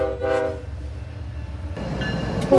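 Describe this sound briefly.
Diesel freight locomotive air horns sounding a horn salute: short paired toots and longer blasts of a multi-note chord, with a low engine rumble underneath.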